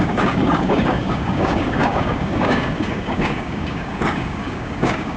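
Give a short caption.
Passenger coaches of a train hauled by a Class 20 diesel locomotive rolling past and pulling away, their wheels clicking irregularly over the rail joints.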